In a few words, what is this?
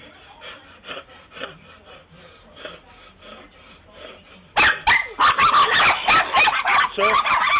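dog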